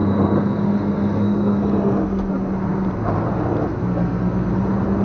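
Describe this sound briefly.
A vehicle's engine running at a steady drone under road and tyre noise, heard from inside the cabin while driving.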